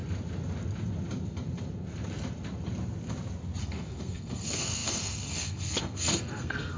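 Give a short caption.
Passenger train running, with a steady low rumble and scattered clicks and knocks.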